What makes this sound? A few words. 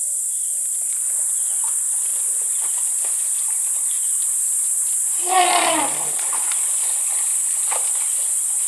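animal call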